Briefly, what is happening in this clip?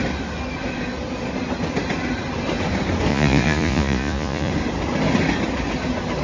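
Coal train freight cars rolling past at full speed, steel wheels clattering over the rail joints in a steady repeating rhythm under a continuous rumble.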